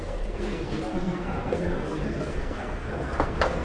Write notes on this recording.
sunday, antique market, slowly walking through indoor (loggia) and outdoor ambiences, voices - small talks, bargaining, cars, moped, steps